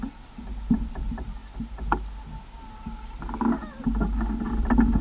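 Wind rumbling on the microphone, stronger in the last second and a half, with small irregular knocks and taps.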